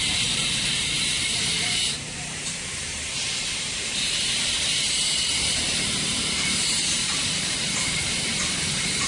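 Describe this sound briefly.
Stick arc welding on square steel tubing: the electrode's arc crackling and hissing steadily, with a couple of brief pauses where the arc is broken.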